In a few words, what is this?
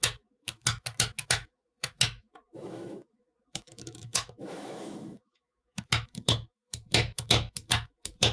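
magnetic balls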